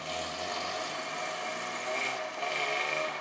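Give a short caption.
2000 Nissan Maxima's V6 engine and tyres as the car drives off down a parking lot on a short test drive.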